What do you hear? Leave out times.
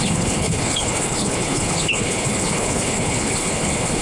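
Outdoor meadow ambience: a steady high insect chirring, with a few short bird chirps.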